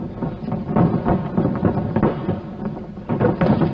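Irregular sharp slaps and thumps from two fighters in a ring, about six or seven of them, the loudest about a second in and just past two seconds: strikes landing and feet on the ring canvas.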